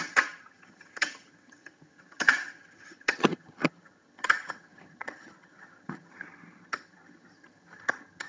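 Plastic screen bezel of a Gateway NE56R49u laptop being pressed back on by hand, its snap clips clicking into place again and again in an irregular series of sharp clicks.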